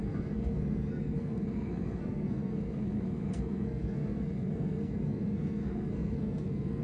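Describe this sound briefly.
Cabin noise of an Airbus A321neo taxiing after landing: a steady low rumble from the idling CFM LEAP-1A turbofan and the wheels rolling on the taxiway, with a steady hum running underneath.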